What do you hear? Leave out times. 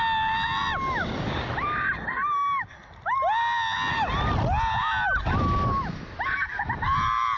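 Riders screaming over and over on a slingshot reverse-bungee ride.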